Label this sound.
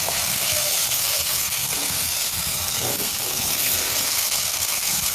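frying fish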